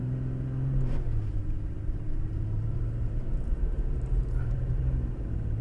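Toyota Tacoma pickup driving on beach sand, heard from inside the cab: a steady engine drone over a low rumble. The engine note swells and climbs about half a second in, then eases back to a steady drone.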